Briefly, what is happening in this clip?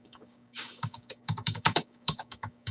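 Typing on a computer keyboard.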